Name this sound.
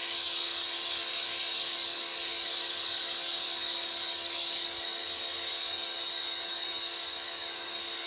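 pressure washer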